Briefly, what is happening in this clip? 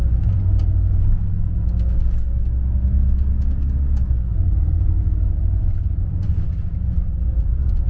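Bus engine and road rumble heard from inside the passenger cabin while driving, a low steady drone whose engine note rises and falls slightly with speed, with a few light rattles.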